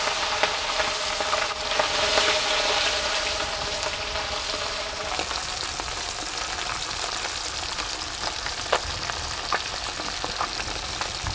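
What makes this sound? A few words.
frying fish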